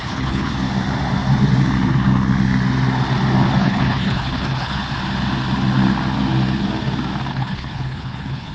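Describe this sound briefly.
AgustaWestland AW101 three-engine helicopter flying low past, its main rotor beating over the hiss of the turbines.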